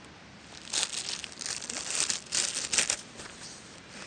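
Clear plastic bag crinkling and rustling as it is handled and tucked into a soft filter-holder pouch. The rustles come in irregular runs from about a second in until about three seconds in.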